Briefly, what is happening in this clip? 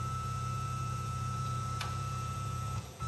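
Tormach PCNC 1100 CNC mill spindle starting up and running steadily with a high whine while a thread-form tap forms threads in a 1/8-inch stainless steel plate.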